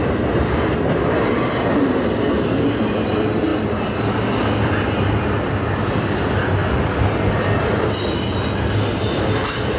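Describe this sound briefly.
Freight cars of an intermodal train carrying highway trailers on flatcars rolling steadily past at close range.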